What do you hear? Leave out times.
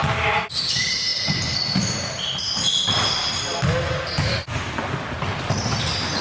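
Basketball game sounds on a hardwood gym court: the ball bouncing in repeated thuds, sneakers squeaking in short high-pitched chirps, and players' voices, all with the echo of a large hall. The sound cuts off abruptly a few times.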